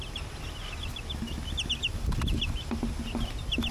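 Two-week-old chicks peeping: short, high, falling chirps repeated in quick little runs. A few soft knocks come about halfway through.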